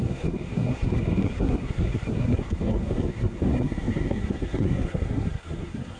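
Wind rumbling and buffeting on a helmet camera's microphone while riding a Honda Africa Twin CRF1000L motorcycle, with the bike's engine running underneath.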